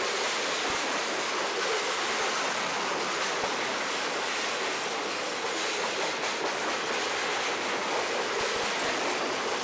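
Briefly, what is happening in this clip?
Florida East Coast freight cars rolling past at speed: a loud, steady rush of steel wheels on rail with clickety-clack over the rail joints.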